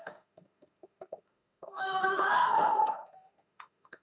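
Scattered short, irregular clicks. About two seconds in comes a louder, noisier sound lasting over a second, which is the loudest thing heard.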